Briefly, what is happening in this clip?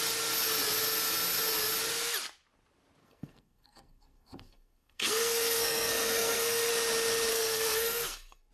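Cordless drill with an 8 mm bit drilling into wood through a clamped drilling template.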